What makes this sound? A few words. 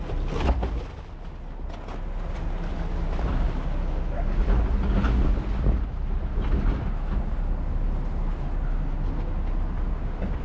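garbage truck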